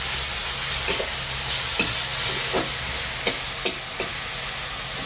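Food frying in hot oil in an aluminium kadai, a steady sizzle, while a spatula stirs it, scraping and knocking against the pan about half a dozen times.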